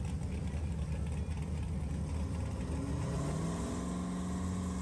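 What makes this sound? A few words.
car engine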